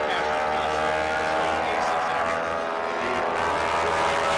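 Pratt & Whitney R-1340 Wasp radial engines of North American T-6 Texan aerobatic aircraft droning steadily with propeller noise as the formation loops overhead.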